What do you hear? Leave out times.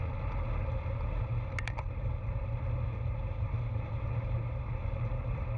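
Steady wind rumble on a bicycle-mounted action camera's microphone while riding at race speed.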